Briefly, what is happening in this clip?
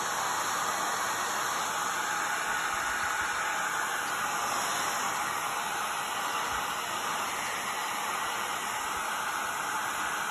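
Steady, loud rushing noise that holds even and unbroken, with no rhythm or distinct tones.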